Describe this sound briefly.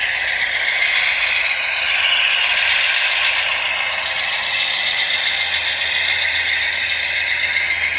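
HO-scale model train running past on layout track.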